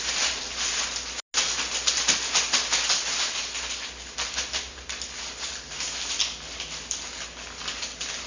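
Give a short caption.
Sticky paper crinkling and rustling as honey-coated banknotes and receipts are crushed and rubbed against the body by hand: a dense run of small crackles and clicks. The sound cuts out completely for a moment several times.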